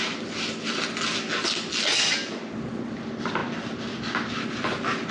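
A knife skinning spiny dogfish fillets on a cutting board: quick rasping strokes of the blade against the shark's rough, sandpaper-like skin. One stroke about two seconds in is much louder, and after it the strokes come sparser and fainter.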